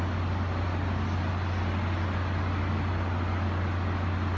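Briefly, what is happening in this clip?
Tri-Rail commuter train standing at the platform with its diesel locomotive running: a steady low hum throughout.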